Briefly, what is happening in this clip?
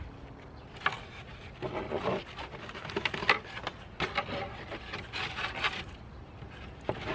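Folding knife blade sawing through pink rigid foam insulation board, a long run of uneven scratchy strokes with short pauses between them.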